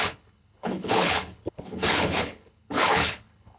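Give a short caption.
Hand plane shaving the edge of a wooden boat plank, cutting the bevel on the garboard plank.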